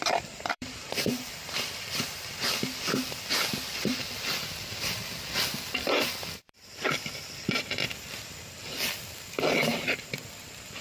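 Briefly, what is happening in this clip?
A spoon stirring and scraping grated coconut and jackfruit in a clay pot, with irregular loud scrapes over a steady frying hiss.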